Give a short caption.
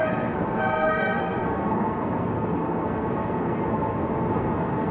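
MRT Line 3 light-rail trains running through the station, with steady rumbling of wheels on rails as two trains meet.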